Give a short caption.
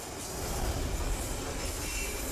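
Babaranjang coal train's open hopper wagons rolling past on a curve: wheels squealing against the rail over steady wheel clatter.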